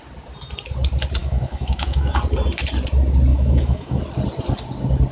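Clear cellophane wrap being twisted and crinkled by hand around a skewered marshmallow: faint scattered crisp clicks and crackles over a low handling rumble.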